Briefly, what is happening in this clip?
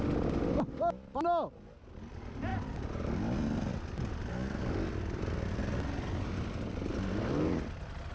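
Enduro dirt bike engine running as it is ridden slowly over a muddy, rutted forest trail, the throttle opening and closing.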